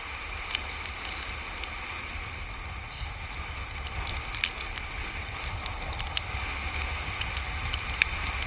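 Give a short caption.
Skateboard wheels rolling fast down rough asphalt, with wind noise on the microphone: a steady low rumble and hiss, broken by scattered sharp clicks.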